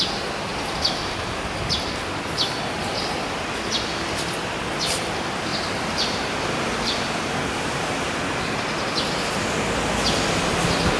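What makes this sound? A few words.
birds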